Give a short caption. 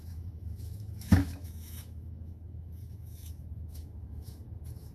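Handling noises from setting a wooden board on a rusty metal barrel and moving a plastic utility cart: light clattering with two sharp knocks.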